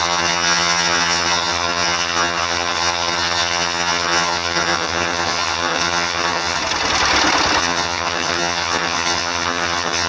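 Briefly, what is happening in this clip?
Brand-new 10 hp Yanmar-clone single-cylinder air-cooled diesel engine running with a rapid, even knock, idled all the way down with the fuel cut off and slowly running on.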